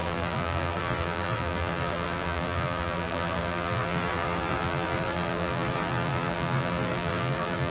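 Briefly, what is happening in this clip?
Steady drone of corrugating-plant machinery with a constant low hum.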